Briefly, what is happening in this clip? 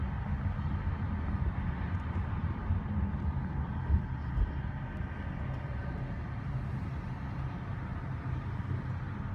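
Road and engine noise heard inside a moving car's cabin.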